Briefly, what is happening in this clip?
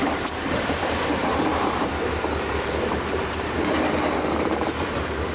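A slow-moving freight train's cars rolling past with a steady rumble.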